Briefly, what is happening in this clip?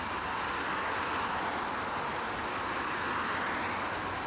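Road traffic passing close by in a steady stream, cars and larger vehicles swelling and fading one after another.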